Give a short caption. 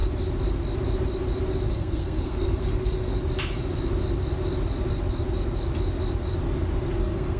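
An insect-like trill.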